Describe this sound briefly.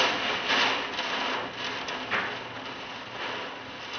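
Violent rainstorm: strong wind gusts driving heavy rain, a rough rushing noise that surges and eases in waves.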